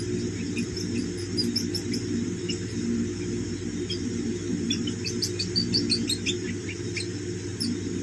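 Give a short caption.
Baby Indian palm squirrels making short, high-pitched chirps in quick clusters while feeding from a spoon, over a steady low hum.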